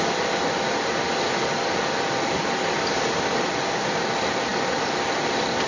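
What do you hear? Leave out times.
Steady background hiss of room noise with a faint constant tone, unchanging throughout.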